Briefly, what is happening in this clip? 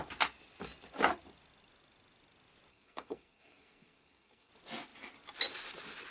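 Knocks and clatter of objects handled on a workbench.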